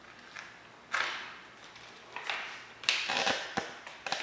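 Sheet of origami paper being handled and folded: a series of short rustles and crinkles, with a sharper crackle about three seconds in.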